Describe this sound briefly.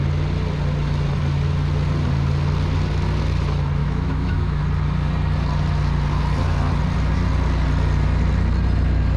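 Ventrac tractor's engine running steadily as it drives the Tough Cut mower through tall, overgrown grass, getting louder as it comes closer.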